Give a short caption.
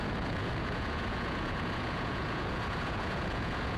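BMW F800ST motorcycle riding at road speed. The parallel-twin engine and the tyres mix with the rush of wind over the camera's microphone in one loud, steady noise with no gear changes or pauses.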